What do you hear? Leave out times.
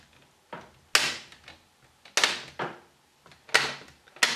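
Plastic clips of a laptop's screen bezel snapping into place one after another as the bezel is pressed back onto the lid.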